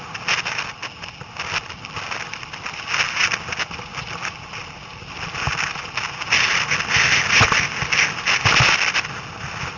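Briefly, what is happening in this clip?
Mountain bike riding over a rough gravel and dirt trail: tyres crunching on loose stones, with a dense crackle of clicks and rattles from the bike jolting over bumps.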